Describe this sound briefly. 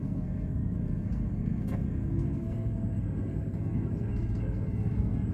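VLocity diesel railcar pulling away and accelerating, heard from inside the driver's cab.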